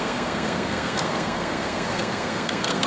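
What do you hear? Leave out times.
Steady hiss of room noise, with light metal clicks.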